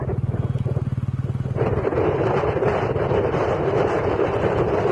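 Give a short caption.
Motorcycle riding at road speed heard from the pillion seat, with heavy wind buffeting on the microphone over the engine running.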